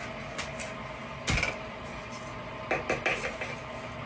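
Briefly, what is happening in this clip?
Scattered clicks and knocks of paint cups and tools being handled and set down while base paint is poured.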